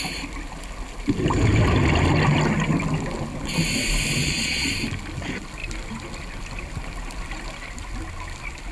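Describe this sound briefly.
Scuba diver breathing through a regulator underwater.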